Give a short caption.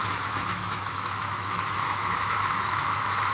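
Battery-powered toy MRT train running round a plastic track, its small electric motor and gearbox whirring steadily.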